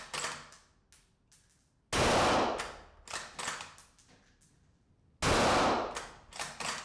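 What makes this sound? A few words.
rifle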